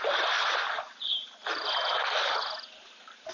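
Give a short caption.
African elephant blowing and sniffing through its trunk right at the microphone, three rushing bursts of air.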